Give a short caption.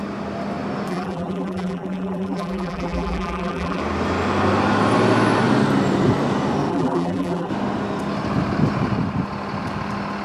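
Road traffic passing.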